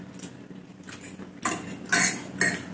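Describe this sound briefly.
Forks clinking and scraping against plates of noodles as people eat.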